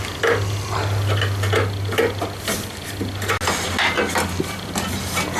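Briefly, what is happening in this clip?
Light metal clicks and taps as a hand tool works the carburetor linkage rod loose on a Tecumseh 5 hp snowblower engine.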